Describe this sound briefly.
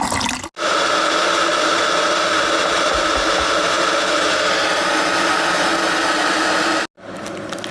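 Tap water pouring into a plastic electric kettle, a pitch in the splashing rising slowly as the kettle fills.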